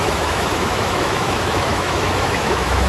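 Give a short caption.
Creek water running steadily.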